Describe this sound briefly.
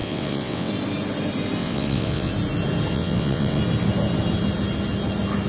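Amica WA 14680 W front-loading washing machine spinning up.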